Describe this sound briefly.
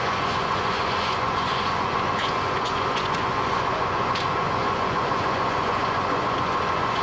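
Fire engine running steadily, with a few sharp crackles and pops from the burning mobile home.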